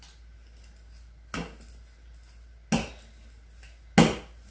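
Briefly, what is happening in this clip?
Wooden rolling pin knocking against a wooden counter as pastry dough is rolled out.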